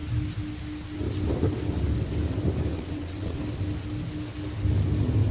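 Steady rain with thunder rumbling low, swelling about half a second in and again near the end. A faint pulsing low tone runs underneath.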